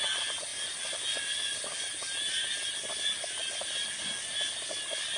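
Light, scattered clicks and taps of kitchen utensils during cooking, over a steady high-pitched outdoor background.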